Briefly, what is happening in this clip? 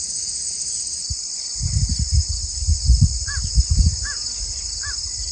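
Steady chorus of late-summer insects such as crickets.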